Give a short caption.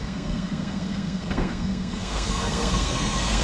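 Steam locomotive at the platform.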